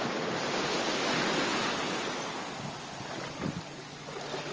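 Ocean wave coming in and washing up the beach. The surf's hiss swells to a peak about one and a half seconds in, then fades away.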